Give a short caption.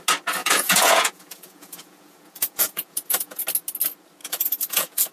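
Irregular plastic and metal clicks, knocks, rattles and a few louder scrapes as an Insignia 50-inch LED TV is taken apart and its LCD glass panel handled and lifted off, over a faint steady hum.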